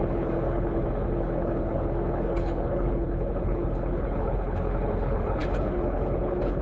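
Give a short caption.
Zetor 7245 tractor's four-cylinder diesel engine running steadily.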